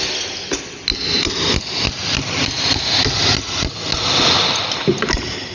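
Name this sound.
hammer and chisel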